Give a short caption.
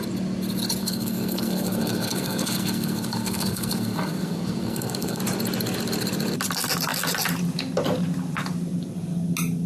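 Steel plane blade rubbed back and forth on sharpening stones and a diamond plate: quiet bouts of gritty scraping, with a couple of sharp clicks from the blade or stones being set down, over a steady low hum.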